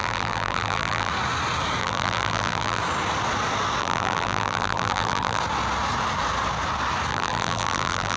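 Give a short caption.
Airbus A320neo's CFM LEAP-1A turbofan engines at takeoff thrust, a steady rush of jet noise as the airliner rolls down the runway and climbs away.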